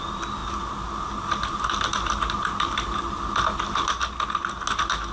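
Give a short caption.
Computer keyboard typing: a few scattered keystrokes.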